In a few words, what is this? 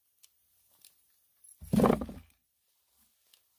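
thumps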